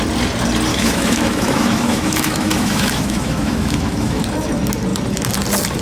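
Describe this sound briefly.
Steady store room noise, a low hum with a faint murmur of voices, with a few light clicks and rustles from the plastic mailer package being handled on the counter.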